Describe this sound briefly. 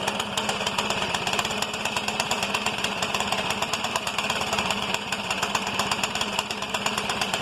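Stihl BR 600 backpack leaf blower's 4-MIX engine idling steadily while the blower sits on the ground.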